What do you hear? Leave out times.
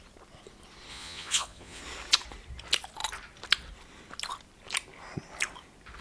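Close-up chewing of Trolli gummy candy.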